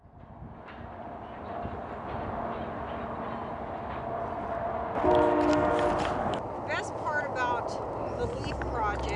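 Outdoor ambience fading in as a steady rumble, with a distant train horn sounding once, a chord of several steady tones lasting about a second, some five and a half seconds in.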